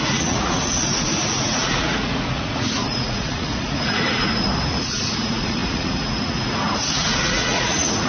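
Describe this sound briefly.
EPE foam hot air laminating machine running.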